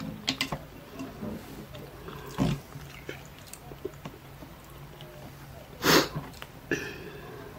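Mussel shells clicking and scraping as the meat is picked out, with chewing and mouth sounds; a few scattered clicks and a short, louder noisy burst about six seconds in.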